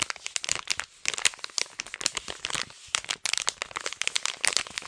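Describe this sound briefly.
A plastic gummy-candy pouch crinkled and handled right up against a microphone.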